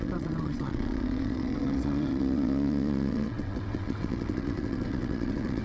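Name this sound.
dirt bike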